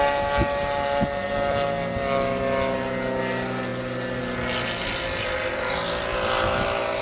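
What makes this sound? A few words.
model plane engine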